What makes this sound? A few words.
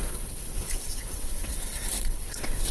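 hair rustling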